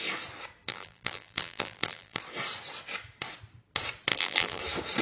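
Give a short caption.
Chalk writing on a blackboard: a quick run of scratchy strokes of uneven length, each starting and stopping abruptly, with short gaps between.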